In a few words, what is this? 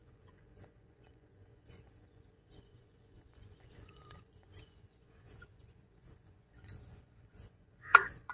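crow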